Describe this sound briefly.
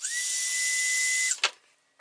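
Aerosol can of WD-40 spraying in two hissing bursts.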